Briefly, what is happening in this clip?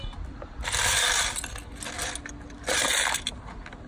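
Plastic toy building bricks clattering and clinking as handfuls are poured and tipped, in three loud bursts with scattered clicks between.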